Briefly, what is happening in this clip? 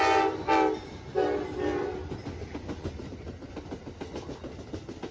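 Amtrak passenger train sounding its multi-chime horn in several blasts at a grade crossing.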